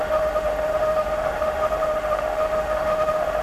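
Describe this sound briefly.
Lathe converted to CNC running a turning cut: a steady whine from the machine's drive, with the cutting tool working a spinning workpiece into curly chips.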